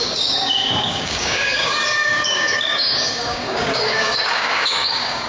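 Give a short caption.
Basketball game in a large gym: the ball bouncing on the hardwood floor as it is dribbled, with players and spectators calling out throughout, echoing in the hall.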